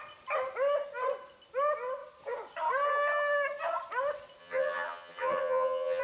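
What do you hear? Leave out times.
A pack of beagles baying in chorus while running a rabbit, one overlapping call after another.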